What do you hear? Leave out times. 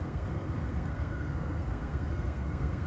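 Nankai 6000-series commuter train running under power up a long gradient, heard from on board near the cab.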